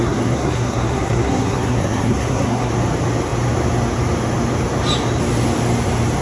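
Steady low hum and hiss of a stationary 455/413-series electric multiple unit idling at a platform, its onboard equipment running. A brief high squeak about five seconds in.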